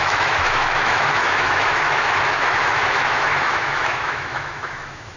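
Audience applauding, a dense spread of clapping that builds at once and dies away about four and a half seconds in.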